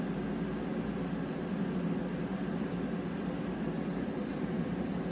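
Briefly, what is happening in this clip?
Laser engraving machine running while it marks a black ceramic plaque: a steady, even mechanical hum with no breaks.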